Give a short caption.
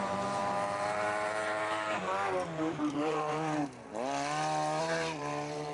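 Engines of folkrace cars racing on a dirt track, revving up and down through the gears as they drive and pass. The sound changes abruptly a few times.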